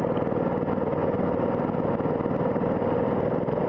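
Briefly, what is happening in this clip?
Go-kart engine idling steadily, a continuous motor note that wavers slightly in pitch without revving up.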